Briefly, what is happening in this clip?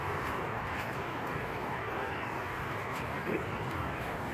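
Steady outdoor background noise with a few faint clicks and rubs from gloved hands handling the rubber boots of a float switch plug connector.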